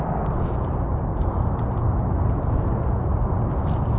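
Wind buffeting the camera microphone, a steady low rumble with a few faint ticks. Near the end a thin, steady high whine starts.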